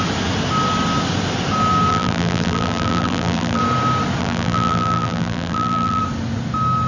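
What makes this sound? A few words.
reversing alarm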